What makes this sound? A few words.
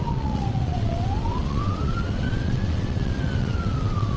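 siren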